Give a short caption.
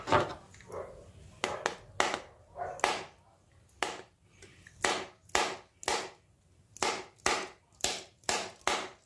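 A series of sharp knocks and clicks from hand tools and plastic phone parts during a smartphone teardown.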